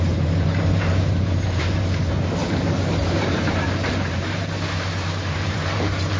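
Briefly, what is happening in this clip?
Diesel engines of demolition excavators, including a high-reach rig, running steadily under load, with irregular crunching and clatter of concrete and brick as the hydraulic jaws bite into the wall and debris falls.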